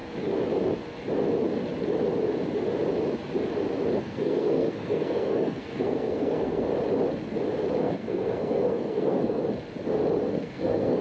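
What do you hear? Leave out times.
Wind buffeting the microphone of a camera on a moving bicycle: a loud, steady rushing noise that swells and dips irregularly.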